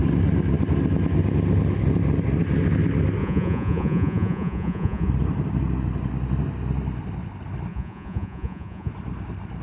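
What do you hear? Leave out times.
A 509-cubic-inch big-block V8 in a 1969 Camaro, fed by dual Holley Dominator carburetors, running at idle.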